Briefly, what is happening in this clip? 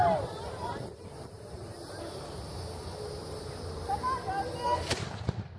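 Voices of people talking over one another.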